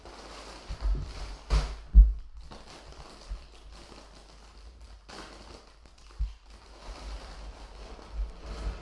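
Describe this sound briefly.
LEGO pieces being handled and pressed together during a build: irregular small plastic clicks and taps with soft thumps on the table.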